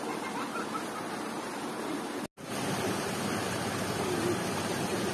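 Small rocky waterfall rushing over boulders: a steady, even hiss of falling water. It cuts out for an instant a little before halfway through, then comes back slightly louder.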